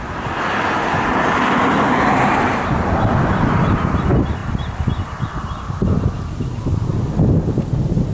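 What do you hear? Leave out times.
Wind gusting on the microphone.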